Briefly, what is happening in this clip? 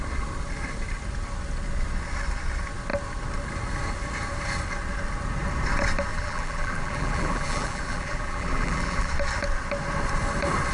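Skis running downhill on a groomed piste with wind on the microphone.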